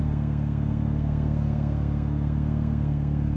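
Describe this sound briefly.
Audi S3 8V's tuned 2.0-litre turbocharged four-cylinder, fitted with an Integrated Engineering cold air intake, turbo inlet and downpipe, idling steadily.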